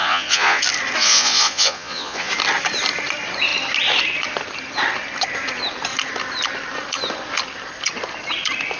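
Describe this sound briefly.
Close-up mouth sounds of a person eating grilled frog: wet lip-smacks and chewing clicks at irregular intervals, with scratchy bursts as the meat is bitten and torn.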